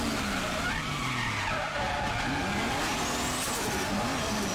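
Nissan S15 Silvia's RB30 straight-six heard from inside the cabin while drifting: the revs fall over the first couple of seconds, then rise and fall again and again as the throttle is worked, with the tyres skidding underneath.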